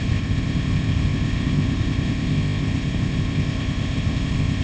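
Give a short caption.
Motorcycle engine running steadily while riding in a slow procession of motorcycles, heard from the rider's seat.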